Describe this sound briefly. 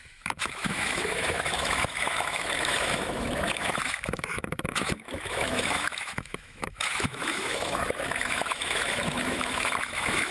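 Sea water splashing and rushing against an action camera held at the surface, a loud continuous wash that drops out suddenly and briefly several times.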